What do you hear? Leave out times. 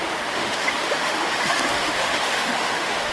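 Shallow river rippling past the bank: a steady, even rush of flowing water.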